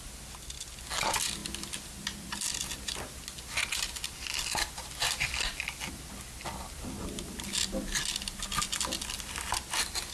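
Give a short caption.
Cotton-gloved hands handling a Sony A6400 mirrorless camera: fabric rustling against the body, with scattered sharp clicks and taps as the tilting rear screen is swung open and flipped up.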